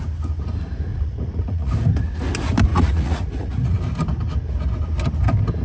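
Plastic clicks and rattles of a tail-light bulb socket being pinched and twisted out of its housing, with the sharpest click about three seconds in, over a steady low hum.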